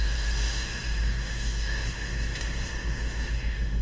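A long, slow breath through pursed lips, heard as a soft, steady hiss that stops near the end. It is the paced breath of a qigong hand-rotation exercise.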